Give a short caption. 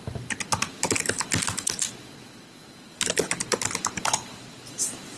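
Computer keyboard typing.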